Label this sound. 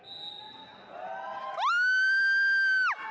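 signal tone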